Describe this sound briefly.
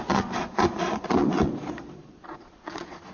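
Box cutter blade sawing through a corrugated cardboard box: long runs of quick scratching strokes and clicks as the blade is drawn along the cut line, broken by a few short pauses.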